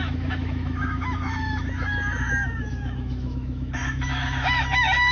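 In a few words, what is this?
rooster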